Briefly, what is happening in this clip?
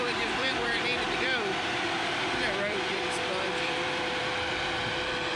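John Deere grapple skidder's diesel engine running under load as the machine back-drags the road with its blade.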